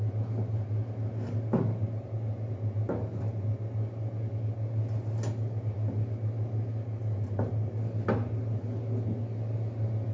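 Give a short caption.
Iron tawa, held upside down over a gas-burner flame to roast a naan, knocking and scraping now and then against the stove's metal grate as it is tilted and turned: about seven separate sharp clinks. A steady low hum runs underneath.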